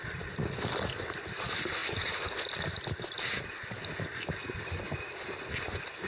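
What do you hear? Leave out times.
Irregular crunching of paws and feet in snow as Great Dane puppies romp, mixed with rustle and bumps from a handheld camera.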